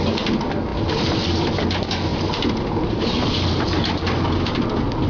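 Book stitching machine running: a steady low hum under a dense stream of quick, irregular mechanical clicks and ticks.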